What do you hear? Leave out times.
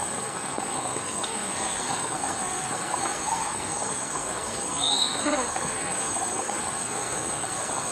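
Steady tropical insect chorus.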